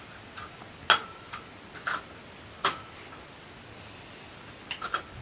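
A few sharp, light clicks over near silence, one about every second at first, then a quick cluster near the end, some leaving a brief metallic ring: wire bird-cage parts and accessories being hooked onto the bars.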